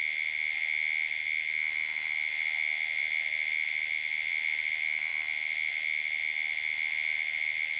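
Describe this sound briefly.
Night chorus of calling animals at a waterhole: a steady, shrill, high-pitched trilling that does not let up, with fainter higher trills layered above it.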